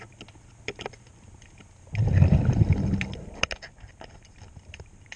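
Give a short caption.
A diver breathing through a regulator underwater.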